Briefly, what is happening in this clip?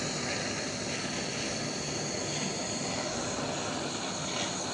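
Gas torch flame hissing steadily as it heats a washing-machine transmission housing, expanding the metal so the bushing can be freed.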